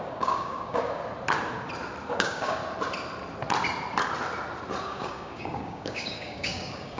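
Pickleball rally: paddles striking a hard plastic pickleball back and forth, a quick series of sharp pops at about two a second.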